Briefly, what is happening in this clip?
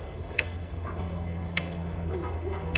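Cattle mooing.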